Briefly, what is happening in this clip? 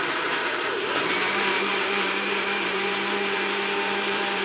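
Crompton mixer grinder running at speed, its steel jar grinding chopped tomato, onion, ginger, garlic and green chilli with a little water into a wet masala paste.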